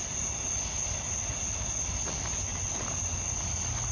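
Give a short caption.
Crickets trilling steadily, one unbroken high-pitched tone.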